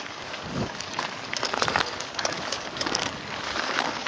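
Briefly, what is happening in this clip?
Mountain bike tyres rolling fast over a dry, leaf-covered dirt trail.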